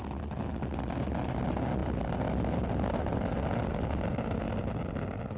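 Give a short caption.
Rocket engine roar.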